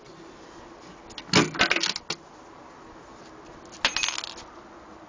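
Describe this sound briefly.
Handling of a wooden sewing-machine carrying case and its metal fittings.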